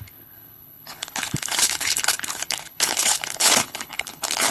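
Crinkly plastic wrapper of a 1991 Pro Set football card pack crinkling and being torn open by hand, starting about a second in, with sharp louder crackles near the end.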